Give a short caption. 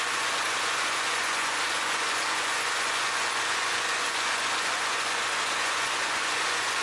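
Briggs & Stratton single-cylinder lawn mower engine running at a steady speed. The engine is working as a makeshift air compressor, its compression fed through a check valve in the head to fill a car tire.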